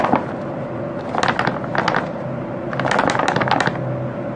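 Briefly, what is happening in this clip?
Flour bag crinkling in about six short bursts of quick crackles as flour is shaken out of it into a glass mixing bowl.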